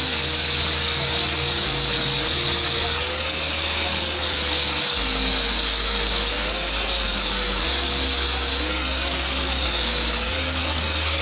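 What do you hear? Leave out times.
Angle grinder cutting through a steel motorcycle chain link, grinding off the link so it can be removed. Its high whine dips in pitch several times as the disc bites.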